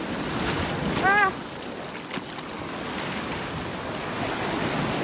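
Surf washing up and back over the sand in a steady rush of foamy water. About a second in comes a short, high-pitched call.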